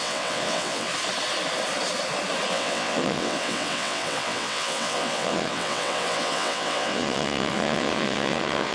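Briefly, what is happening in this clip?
Bell 429 GlobalRanger helicopter running on the ground with its rotors turning: the steady whine of its twin turboshaft engines under the beat of the main rotor.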